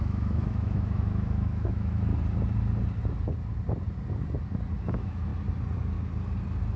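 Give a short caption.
Auto rickshaw (tuk tuk) engine running steadily while under way, heard from inside its open cabin with road and wind noise and a few short rattles.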